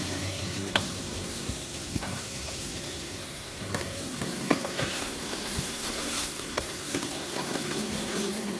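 Chicken pieces and mushrooms frying with a steady sizzle while wooden spoons stir in stainless steel pots, with a few light knocks of the spoon against the metal.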